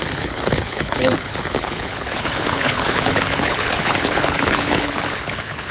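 Steady rain falling on an umbrella and the leaves around it, with many single drops striking close by.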